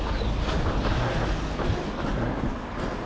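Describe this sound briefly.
Traffic on a wet road heard from the pavement.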